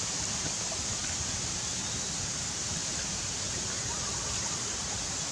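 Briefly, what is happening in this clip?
Steady outdoor hiss with a few faint, light clicks scattered through it.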